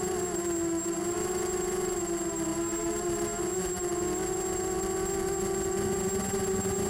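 Brushless motors and propellers of a Diatone Blade 250 racing quadcopter whining in flight, loud and close as heard from the camera mounted on the frame. The pitch sags slightly about half a second in and climbs back later as the throttle changes, over a steady high-pitched tone.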